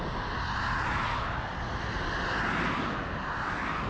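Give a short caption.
Cars passing one after another on the road, each a swell of tyre and engine noise that rises and fades, several in a row, over a steady rumble of wind on the microphone while cycling.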